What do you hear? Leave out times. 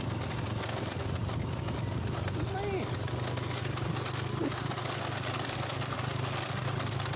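Motorcycle engine running steadily while riding, with wind and road noise.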